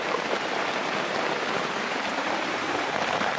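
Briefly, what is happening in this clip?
Steady rain falling on leafy forest foliage: an even hiss that hardly changes in level.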